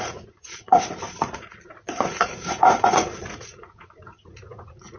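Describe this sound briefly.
Wooden spatula scraping and knocking against a nonstick frying pan as toasted bun halves are turned and lifted out: an irregular string of scrapes and clatters.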